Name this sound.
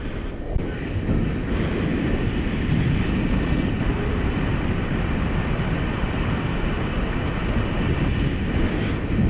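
wind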